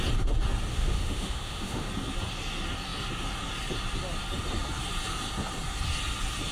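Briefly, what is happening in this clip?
Heritage train running along the line, heard from its passenger carriage.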